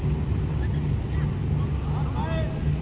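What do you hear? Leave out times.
Footballers' distant shouts and calls during a training drill, with a few sharp knocks of a football being kicked, over a steady low rumble.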